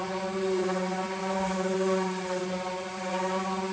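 Corded electric sander running steadily with a hum, its pad grinding on the painted fiberglass hull of a small boat. The paper is too fine to cut through the heavy epoxy paint and gelcoat.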